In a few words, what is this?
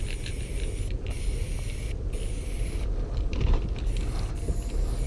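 spray can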